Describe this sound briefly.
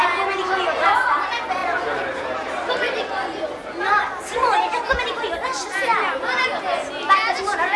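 Crowd of schoolchildren chattering and calling out all at once, many voices overlapping.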